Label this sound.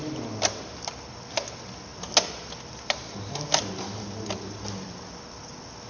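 tabletop clicks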